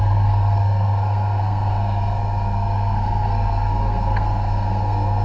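A steady low hum with no breaks or changes in pitch, with one faint tick near the middle.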